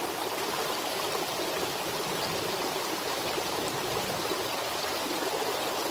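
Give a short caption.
Shallow creek water running over rocks: a steady, even flow.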